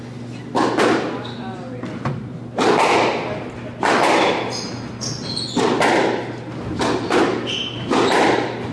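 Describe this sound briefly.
A squash rally.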